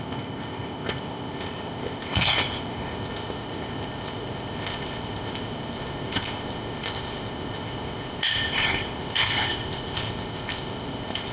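Metal cutlery clinking against ceramic plates and bowls while food is served at the table: a handful of sharp, ringing clinks, the loudest two about a second apart past the middle, over a quiet room.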